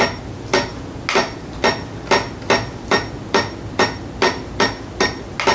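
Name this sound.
push button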